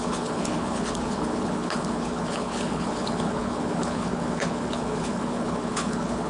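Handling noise from a David Clark Model 310 earmuff as a replacement ear cushion is worked onto its plastic cup: a few sharp, irregular clicks and taps over a faint steady hum.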